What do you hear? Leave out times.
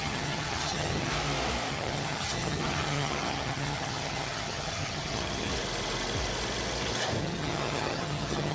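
VW Mk7 Golf R's turbocharged 2.0-litre four-cylinder engine free-revving in repeated throttle blips, its pitch rising and falling again and again, heard through an intake fitted with an 034 Motorsport turbo inlet hose.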